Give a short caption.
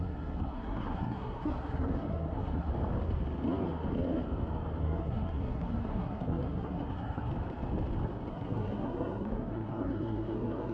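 Off-road vehicle engine running steadily while it drives a trail, its note rising and falling a little with the throttle.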